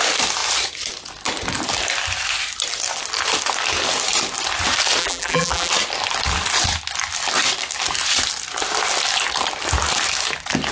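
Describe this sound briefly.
Crunchy slime filled with small beads being kneaded, squeezed and stretched by hand: a dense, continuous crackling of tiny pops, with a few louder pops here and there.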